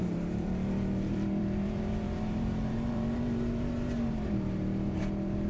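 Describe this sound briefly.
Gen 4 6.0-litre LS V8 in a squarebody Chevy pickup, heard from inside the cab under way.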